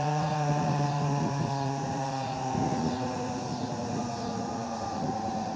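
Federal Signal 2001-SRNB electromechanical siren winding down after being switched off: its tone falls slowly and steadily while it fades.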